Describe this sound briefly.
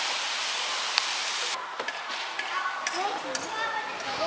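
Outdoor playground ambience.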